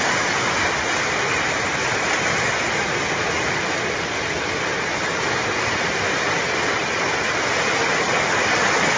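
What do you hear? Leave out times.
Muddy flash flood torrent rushing steadily across flooded ground: a continuous, unbroken rush of fast-moving water.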